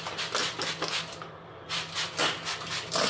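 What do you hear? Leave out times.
Trigger spray bottle of antibacterial cleaner being squirted again and again.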